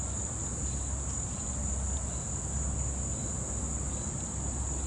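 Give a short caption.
A chorus of insects buzzing in the trees: a steady high-pitched drone with a higher, evenly pulsing trill above it. Underneath runs a low, pulsing rumble.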